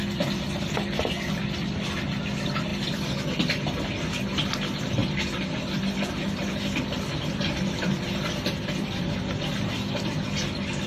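Steady trickle of running water with a low hum underneath, and a few light clicks from black plastic net pots being handled.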